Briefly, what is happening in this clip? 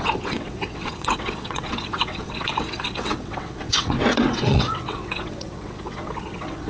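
A person chewing and biting roast chicken pulled off the bone by hand, close to the microphone.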